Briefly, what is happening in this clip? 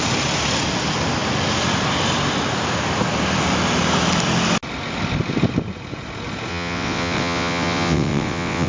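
City road traffic: cars and other vehicles running and passing in a steady, loud wash of traffic noise.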